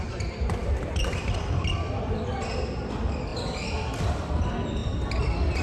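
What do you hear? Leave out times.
Badminton play in a large reverberant sports hall: sharp racket-on-shuttlecock hits and thuds of footsteps on the wooden court, scattered through.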